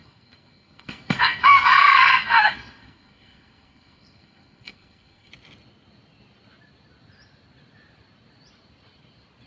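A junglefowl-type rooster crows once, a short crow of under two seconds beginning about half a second in.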